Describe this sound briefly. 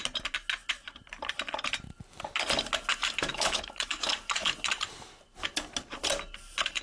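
Ford 10R140 transmission clutch pack and shaft splines clicking and rattling in quick runs, metal on metal, as the shaft is twisted back and forth to work its splines into engagement, with short pauses between the runs.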